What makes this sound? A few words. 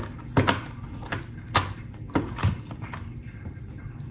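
plastic parts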